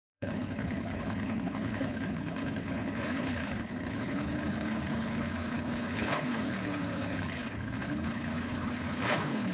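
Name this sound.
race car engine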